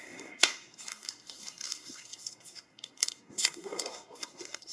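Foil wrapper of a Panini Select trading-card pack crinkling and crackling as it is handled and opened, with a few sharp crackles scattered through.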